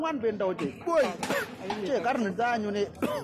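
People talking.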